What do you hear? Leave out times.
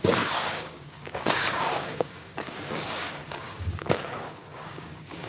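Hands scooping and crumbling grainy, dusty red dirt: handfuls pour back into the tub in gritty rushes, full of crunchy crackles.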